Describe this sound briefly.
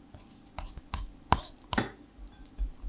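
Silicone spatula stirring and scraping a sticky, shaggy bread dough in a glass bowl.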